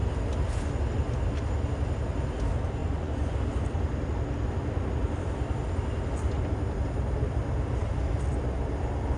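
Semi truck cruising on a highway, heard from inside the cab: a steady engine drone and road noise with a deep low rumble.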